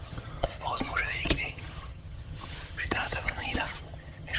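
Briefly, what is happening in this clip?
A man whispering in short phrases close to the microphone.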